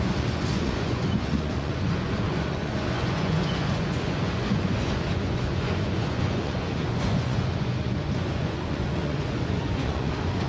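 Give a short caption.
Freight train cars rolling past on the main line: tank cars, boxcars and autoracks. A steady low rumble of steel wheels on rail that holds at an even level throughout.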